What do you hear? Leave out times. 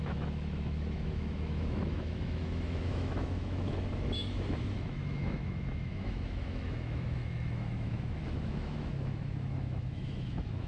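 TVS Apache motorcycle's single-cylinder engine running under way, its note rising and falling with throttle and gear changes, with wind rushing over the microphone.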